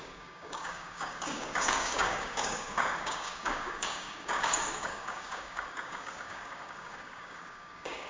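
Celluloid-style table tennis ball clicking off rackets and the table in a fast rally, about two or three hits a second for some four seconds. After that come fainter ticks that trail off, and there is one more sharp click near the end.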